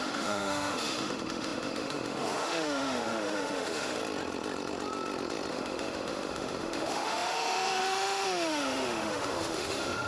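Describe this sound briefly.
A chainsaw revving up and falling back several times.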